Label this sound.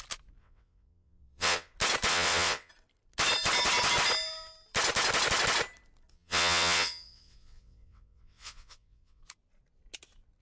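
gunfire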